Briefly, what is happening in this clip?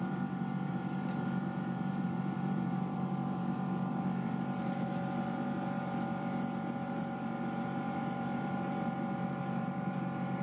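Boeing 777-200 cabin noise from its Rolls-Royce Trent 892 turbofans as the airliner climbs out after takeoff. A steady, loud drone carries several steady whining tones and does not change.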